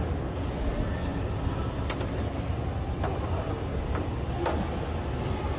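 Steady low hum of a large exhibition hall, with a few light clicks and one sharper click about four seconds in, from a pickup tailgate being pulled up by a bungee cable.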